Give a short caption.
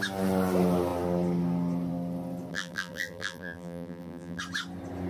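A dog howling in long, drawn-out notes that bend in pitch, with several short sharp clicks in between.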